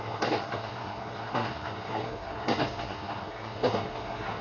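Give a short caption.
Kintetsu 1000 series electric train heard from inside the car while it runs between stations. A steady motor whine rises slowly in pitch as the train gathers speed.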